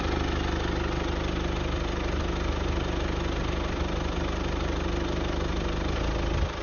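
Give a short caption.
Kia Sportage 2.0 VGT turbodiesel four-cylinder engine idling steadily, heard close up with the bonnet open.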